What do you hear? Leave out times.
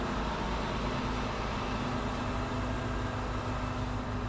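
Diesel engine of a Zoomlion 70 m truck-mounted concrete pump on a Mercedes-Benz Arocs chassis, running steadily to drive the hydraulics while the boom unfolds.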